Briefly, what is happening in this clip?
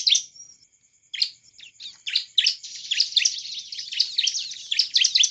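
Bar-winged prinia (ciblek) singing loudly in high, rapid phrases of quickly repeated sharp notes, one phrase after another with short breaks between them.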